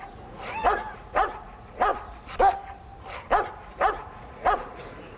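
Dog barking repeatedly: about eight short, high-pitched barks at a steady pace, roughly one every half second to second.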